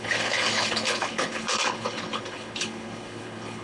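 Handling noises from a large hard-plastic toy robot being picked up and turned over: a few sharp plastic clicks and knocks in the first three seconds, then quiet over a faint steady hum.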